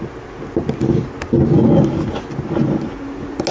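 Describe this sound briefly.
Pry tool working along the seam of a Samsung Galaxy S4's plastic mid-frame, prising it from the screen assembly: irregular sharp clicks and knocks as the retaining clips snap loose and the handset is handled.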